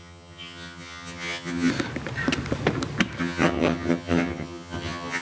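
Small metal clicks and rattles of a padlock being unlocked and taken off a box, beginning about one and a half seconds in and continuing in irregular bursts, with faint voices in the background.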